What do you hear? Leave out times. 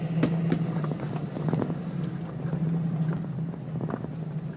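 Jeep Wrangler engine running steadily at low speed while crawling a wooded trail, with scattered clicks and knocks from the Jeep rolling over sticks and debris.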